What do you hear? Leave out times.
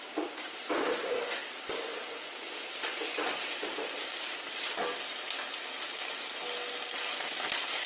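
A kitchen knife chops green onions and green chili on a wooden cutting board: sharp, irregular knocks, some in quick runs.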